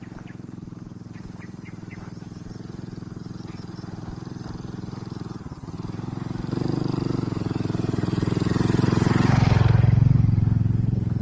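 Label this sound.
motorcycle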